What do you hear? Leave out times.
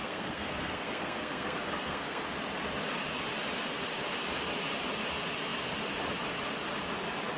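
Shallow river rushing over rocks: a steady noise of running water.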